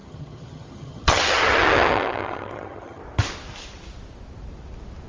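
A single rifle shot about a second in, its crack echoing and dying away over a second or so, then a short sharp knock about two seconds later.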